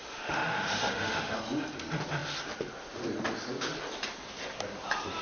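Low, indistinct murmur of people talking, with a sharp knock right at the start and a few small clicks of handling noise.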